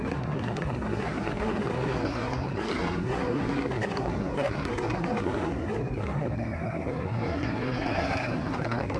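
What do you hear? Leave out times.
Wind buffeting the microphone of a moving motorcycle, a steady loud rush, with the motorcycle running underneath it.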